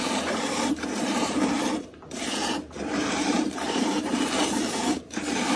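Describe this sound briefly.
Milk squirting from a cow's teats into a metal pail that holds frothy milk, hand-milking. It makes a steady rasping hiss, broken by a few short gaps.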